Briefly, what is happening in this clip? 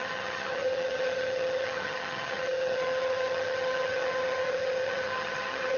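Dremel rotary tool spindle whining at high speed over a running shop vac as a CNC machine drills holes in a copper-clad circuit board. The sound is steady.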